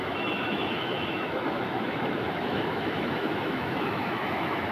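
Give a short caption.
Muddy floodwater rushing fast down a narrow channel, a steady loud rush of water.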